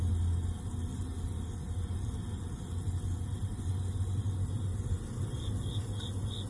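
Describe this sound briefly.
Low steady hum under a faint hiss from an electrolysis rust-removal setup at work.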